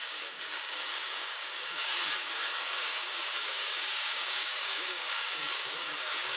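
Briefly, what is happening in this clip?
Plasma cutter hissing steadily as it cuts a suspension control arm to free its silent-block bushing. The hiss is briefly interrupted a few times.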